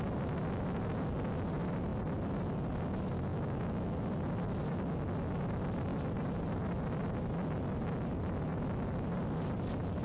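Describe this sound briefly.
Loud, steady roar of an Airbus A320's jet engines and airflow at climb power, heard inside the passenger cabin beside the wing.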